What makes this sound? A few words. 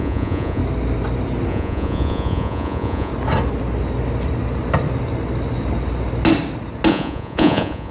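hammer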